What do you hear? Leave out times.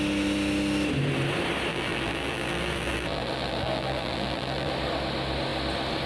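An engine running steadily, its hum changing abruptly several times.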